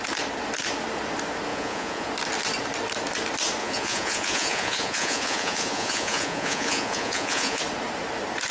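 Plastic QiYi Windmill puzzle cube being turned by hand, its layers clicking and clacking. A quick run of clicks in the middle is followed near the end by a few separate, louder clicks, over a steady hiss.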